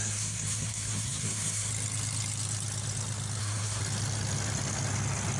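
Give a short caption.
Aircraft engines running steadily: propeller trainers' piston engines idling, mixed with military helicopters in flight.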